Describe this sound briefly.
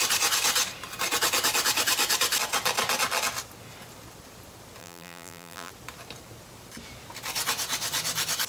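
Ginger root being grated by hand on a wooden-framed grater.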